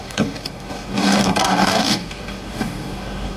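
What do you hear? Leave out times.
Electric motor of a Ferrari 360 F1 gearbox pump being worked loose and pulled off the pump.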